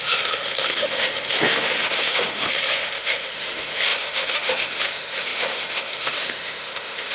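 Small brush scrubbing parts of a hybrid-battery cooling blower, a run of irregular scratching and rubbing strokes.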